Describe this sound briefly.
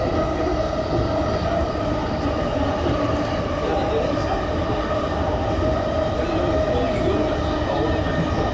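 JR Chuo Line electric commuter train running at a steady speed, heard from inside the cab. An even rumble carries a steady hum that holds one pitch throughout.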